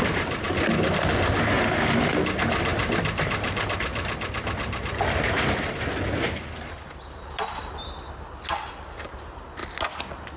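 Thick canal ice crunching, cracking and grinding as a narrowboat's hull breaks through it and pushes the slabs aside. About six and a half seconds in this dies down, and four sharp cracks follow about a second apart as a wooden barge pole is jabbed down through the ice.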